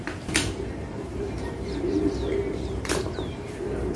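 A few sharp metal clicks and knocks as a manual concrete nail tucker and hammer are handled and set against a concrete block. Birds call in the background, including a few short chirps that fall in pitch.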